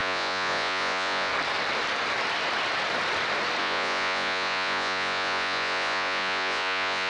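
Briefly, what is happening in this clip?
Audience applauding in a concert hall.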